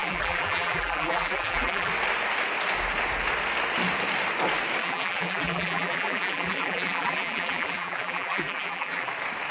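Theatre audience applauding, heard faintly, an even patter of many hands clapping that thins slightly near the end.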